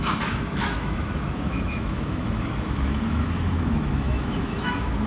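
Street traffic: a steady low rumble of motor vehicles, with a deeper engine drone coming in about halfway through and a few light clicks right at the start.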